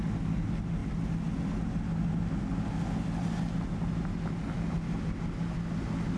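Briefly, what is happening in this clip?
Car cabin noise while driving on a wet road: a steady low hum from the car with the hiss of tyres on wet pavement.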